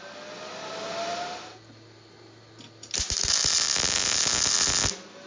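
MIG welder arc crackling through a tack weld of about two seconds on steel tubing, starting about three seconds in and cutting off suddenly. Before it there is a faint rising whine.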